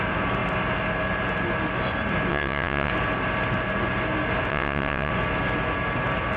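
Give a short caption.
Steady loud background noise with a constant hum made of several steady tones, with no distinct events.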